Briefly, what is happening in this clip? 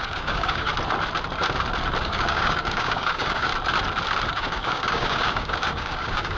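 Wind rushing over the microphone of a camera carried by a galloping rider, mixed with the thudding of horses' hooves on the dirt track.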